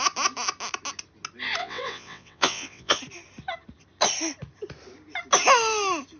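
A baby laughing: a quick, rhythmic string of laughs that ends about a second in, then separate breathy, wheezing laugh bursts, the last and longest a squeal that falls in pitch near the end.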